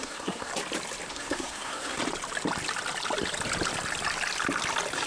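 Water trickling and dripping down a wet rock face, with occasional sharp taps over the steady trickle.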